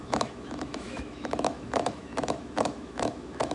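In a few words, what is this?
finger tapping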